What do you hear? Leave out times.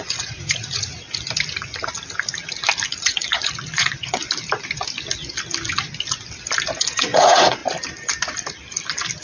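Hands mixing raw chicken pieces with sour curd (yogurt) in a steel plate, marinating the meat.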